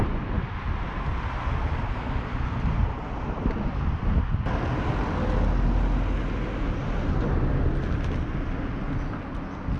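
Wind rumbling on the microphone and road noise of a moving bicycle, with a sudden change in the noise a little under five seconds in.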